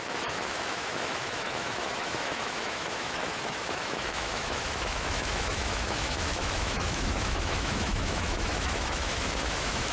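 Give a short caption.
Steady rain falling and pattering on a surface.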